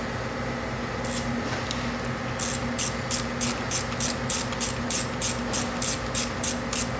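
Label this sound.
ratchet wrench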